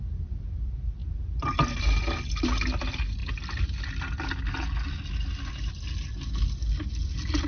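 Antiseptic mouthwash being poured from a plastic bottle into a plastic Gatorade bottle, the liquid splashing and filling it. The pouring starts about one and a half seconds in and goes on steadily over a low rumble.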